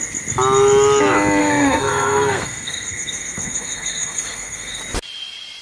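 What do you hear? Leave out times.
Young cattle mooing over and over, about ten drawn-out calls in groups with short pauses.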